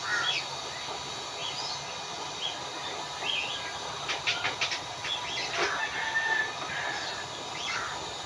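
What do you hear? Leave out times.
Birds chirping sporadically in short high calls over a faint steady hum.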